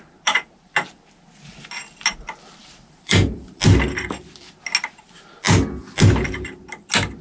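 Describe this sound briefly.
Metal parts and hand tools on an ATV's front suspension knocking and clicking as they are worked loose.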